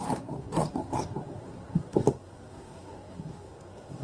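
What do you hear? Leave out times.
Scissors cutting through chiffon fabric laid on carpet: two long runs of quick snips.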